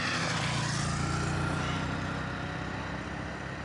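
A vehicle passing on the highway. Its tyre and engine noise swells to a peak about a second in, then fades away with a slowly falling whine.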